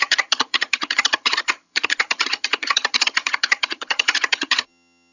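Rapid keyboard typing, many clicks a second, in two runs with a short break about one and a half seconds in, stopping about four and a half seconds in.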